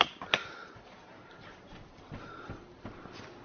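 A dropped smartphone knocking twice on hard surfaces in quick succession under half a second in, followed by soft scuffing and handling noise as it lies and is picked up.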